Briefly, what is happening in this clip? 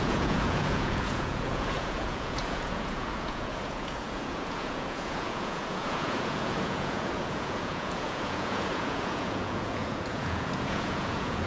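Sea swell washing and surging inside a sea cave.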